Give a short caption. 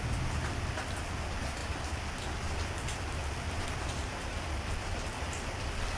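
Heavy rain pouring down in a storm.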